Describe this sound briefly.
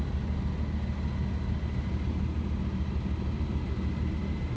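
Van's RV-12's Rotax 912 four-cylinder engine and propeller droning steadily, heard from inside the cockpit on final approach.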